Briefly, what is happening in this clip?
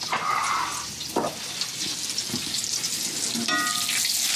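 Butter melting and sizzling in a hot stainless-steel skillet over meatball drippings, with scattered sharp pops.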